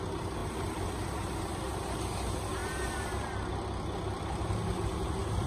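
Small dump truck's engine running steadily with its bed tipped up, as a load of soil slides off the back onto a pile.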